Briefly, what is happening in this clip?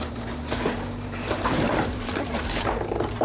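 Ninja Foodi NeverStick pans being lifted out of their cardboard shipping box: packaging rustling and crinkling.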